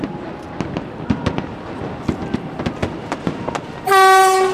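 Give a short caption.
Fireworks going off: repeated bangs and crackles.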